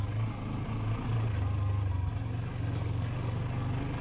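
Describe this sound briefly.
Motorcycle engine running at low road speed on a dirt track, its pitch rising and falling several times as the throttle is opened and eased.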